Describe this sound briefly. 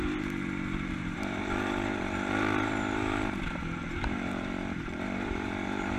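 Honda CRF250 dirt bike's single-cylinder four-stroke engine being ridden, its revs rising and falling again and again as the throttle opens and closes.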